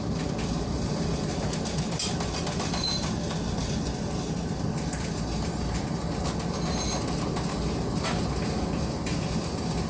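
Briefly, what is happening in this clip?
Steady low rumble and wash of a handysize bulk carrier underway in a rolling sea, with a few sharp clicks scattered through it.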